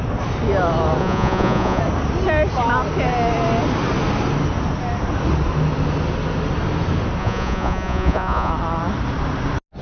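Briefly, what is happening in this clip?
City street traffic: a steady rumble of passing cars and buses, with voices of passers-by breaking through a few times.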